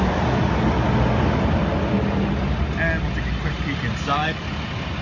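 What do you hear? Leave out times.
Steady low rumble of a 6.7-litre Cummins turbo-diesel idling.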